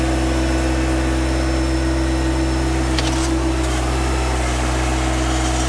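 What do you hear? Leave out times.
Yanmar compact tractor's diesel engine running at a steady speed.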